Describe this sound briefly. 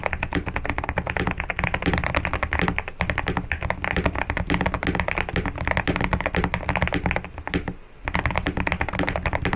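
Typing on a GMK67 mechanical keyboard with lubed JWK black linear switches, a polycarbonate plate, SA-profile keycaps, lubed Holee-modded stabilizers and a five-layer tape mod.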